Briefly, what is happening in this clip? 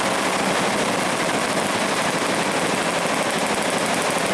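Automatic fire from many machine guns on a firing line at once, the bursts overlapping into a loud, steady, unbroken din with no single shot standing out.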